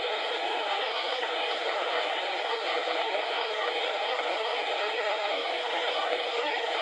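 Steady hiss of FM receiver noise from a Yaesu transceiver tuned to 55.150 MHz, with no signal coming through to quiet it: the walkie-talkie's transmission is not being received.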